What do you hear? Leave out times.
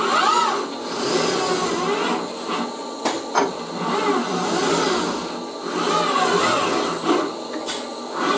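Six-axis industrial robot arm moving, its joint servo drives whining in a pitch that repeatedly rises and falls, over a steady mechanical hum.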